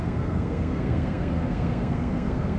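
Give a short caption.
Steady low rumble of jet airliner noise, heard from inside the cabin, with a faint steady hum above it.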